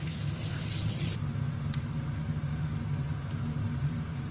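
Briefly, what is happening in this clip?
Floured chicken pieces frying in hot oil: a steady sizzle with a few faint pops, over a low steady hum.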